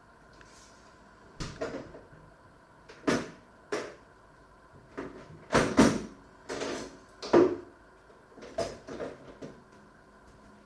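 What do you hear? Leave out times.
Kitchen clatter.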